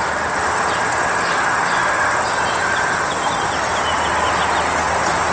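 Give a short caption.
Insects trilling.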